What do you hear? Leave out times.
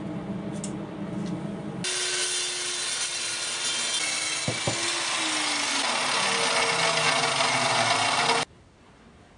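MIG welding.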